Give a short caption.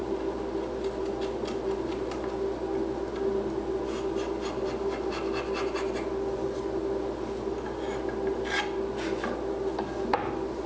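Hand chisel scraping and paring torn-out fibres off the edge of a solid-wood board, a run of short scratchy strokes that come in clusters. Under it runs a steady mechanical hum.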